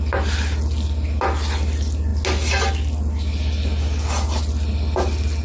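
Wooden spatula stirring and turning fried rice in a nonstick frying pan, with about five sharp knocks of the spatula against the pan. A steady low hum runs underneath.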